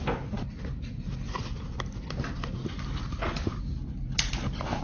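Scattered light clicks and taps from a jewelry box and its packaging being handled, over a low room hum.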